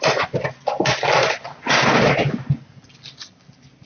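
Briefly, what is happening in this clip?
Foil hockey card packs handled, crinkled and torn open by hand, in irregular crackling bursts with short pauses between them.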